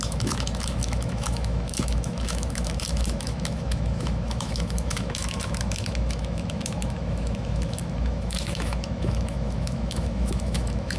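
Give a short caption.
Clear plastic packaging bag crinkling and crackling as a soap bar is handled, slipped in and the bag folded, in many quick irregular bursts over a steady low hum.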